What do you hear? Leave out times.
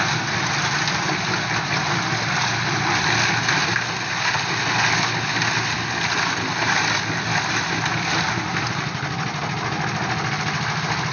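Portable concrete mixer's small engine running steadily without a break, a constant low hum.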